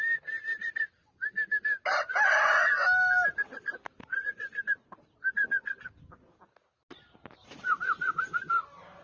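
Chickens calling in a run of short, repeated clucks, with one louder call about a second long about two seconds in.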